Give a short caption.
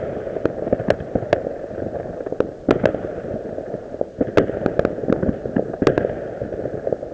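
New Year's fireworks going off all around.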